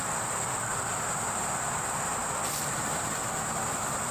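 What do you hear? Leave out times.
Field insects, such as crickets, chirring steadily in one continuous high-pitched hum.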